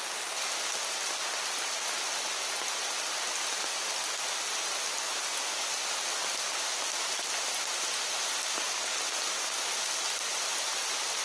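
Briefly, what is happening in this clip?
Steady rain falling through dense forest foliage, a continuous hiss full of small raindrop ticks.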